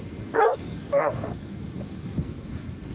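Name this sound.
dog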